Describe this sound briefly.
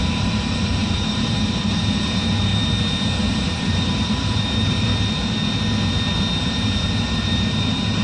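CNC car-mat cutting machine running.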